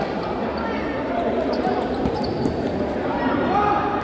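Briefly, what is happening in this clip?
A futsal ball being kicked and bouncing on a hard indoor court, with players shouting and spectators chattering, all echoing in a large hall.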